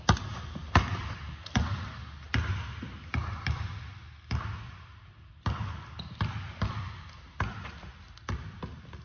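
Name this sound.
basketball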